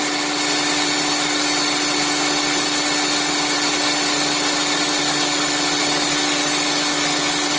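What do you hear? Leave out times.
Cordless drill motor spinning a 24-gauge core wire in its chuck, so that a thin wire wraps around the core to form a Clapton coil.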